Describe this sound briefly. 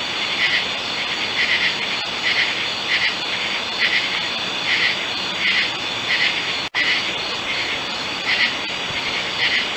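Night insect chorus.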